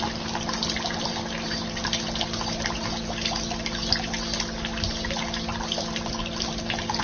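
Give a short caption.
Steady trickling, running-water-like noise with a faint low hum beneath it.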